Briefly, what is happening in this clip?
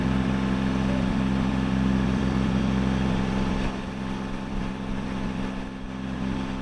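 Kubota B2650 compact tractor's three-cylinder diesel engine running steadily while the backhoe is worked.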